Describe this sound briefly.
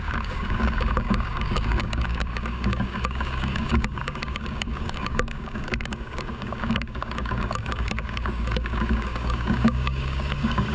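Motorcycle ride in rain.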